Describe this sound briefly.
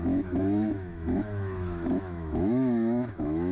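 Dirt bike engine being ridden on and off the throttle.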